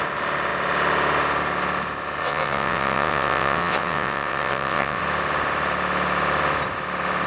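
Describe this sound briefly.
Detroit Diesel engine of an Al-Jon 400 logger/baler running steadily.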